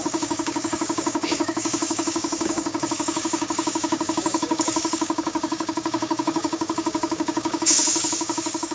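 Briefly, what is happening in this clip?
Air compressor running steadily under a paint spray gun that hisses in many short bursts and a few longer passes as the trigger is worked, spraying paint onto the steel louvres of a metal gate.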